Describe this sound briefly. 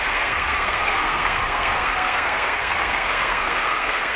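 Sustained applause from a large theatre audience at a curtain call, steady throughout, with a few voices calling out over it.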